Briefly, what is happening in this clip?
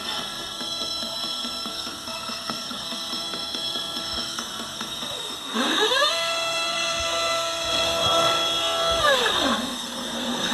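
Stepper motors driving a telescope mount under Arduino GRBL control.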